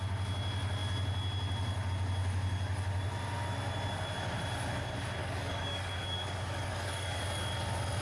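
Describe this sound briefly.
Norfolk Southern diesel-electric freight locomotive approaching and passing slowly.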